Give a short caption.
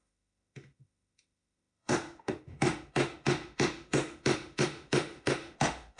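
Small hammer tapping a track pin through model railway track into the baseboard.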